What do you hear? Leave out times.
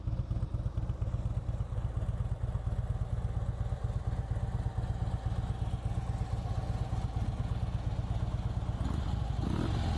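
2011 Harley-Davidson Street Glide's V-twin idling steadily through its stock factory exhaust. It runs evenly, with no odd engine noise.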